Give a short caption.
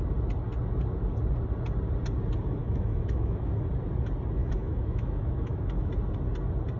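Steady road and engine noise heard inside a moving car's cabin at highway speed, heaviest in the low end.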